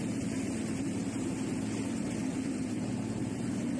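Engine of an open passenger vehicle, likely a truck, running steadily at an even pitch while driving, heard from the open back where riders stand.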